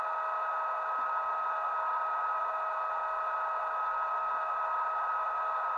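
Sound-equipped model of an E464 electric locomotive playing its stationary running sound through its speaker: a steady two-note electric whine over a hiss.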